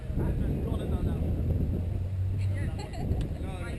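Indistinct, distant voices of people on and around the court, over a steady low rumble, with one brief click a little after three seconds in.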